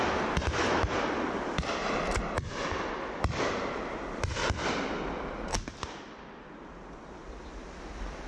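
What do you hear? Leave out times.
A dozen or so shotgun shots at irregular intervals, some loud and close, others fainter.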